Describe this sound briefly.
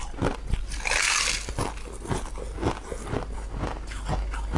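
Biting into and chewing a frozen block of crushed ice: a dense crackle of small ice snaps.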